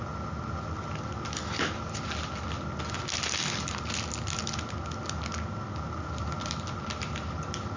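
Empty plastic outer wrapper of a candy-bar multipack crinkling as it is handled and laid down, loudest in a short burst about three seconds in, then a few lighter rustles. A single sharp tap comes about one and a half seconds in.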